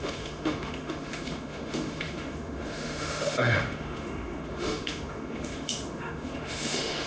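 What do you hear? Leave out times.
Two people eating noodles and rice cakes with chopsticks.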